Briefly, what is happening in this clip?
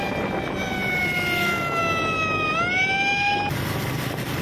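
A siren wailing over a steady rushing noise.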